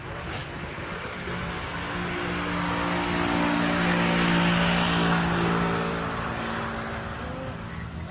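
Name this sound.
sports car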